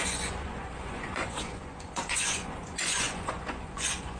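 Metal spoons clinking and scraping against stainless steel plates of broken-wheat porridge as two people scoop and eat, in short irregular clicks.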